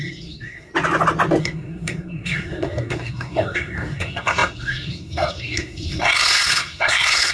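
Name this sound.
laughingthrush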